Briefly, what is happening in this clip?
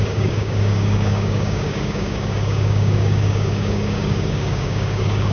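Narrowboat engine running steadily at low speed under way, a deep even hum that swells and eases slightly.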